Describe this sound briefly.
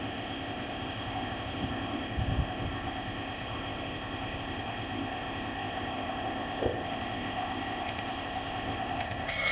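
Iseki compact tractor's diesel engine running steadily under load, with a constant low hum, while driving a rotary tiller through wet paddy soil.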